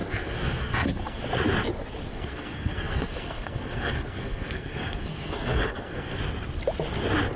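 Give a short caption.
Kayak paddles dipping and splashing in river water in irregular strokes, over steady wind rumble on the microphone.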